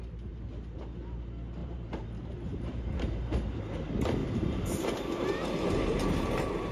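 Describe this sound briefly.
A rail vehicle passing on the track. Its wheels click over the rail joints above a low, steady engine hum.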